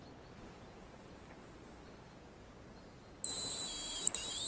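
Hazel grouse decoy whistle (manok) blown to call the bird. About three and a half seconds in, a loud, very high, thin whistle starts suddenly, holds with one brief break, and dips slightly in pitch near the end.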